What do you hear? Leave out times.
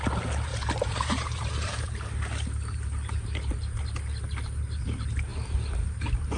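German shepherds swimming, the water lapping and splashing around them in a steady stream of small splashes, over a constant low rumble.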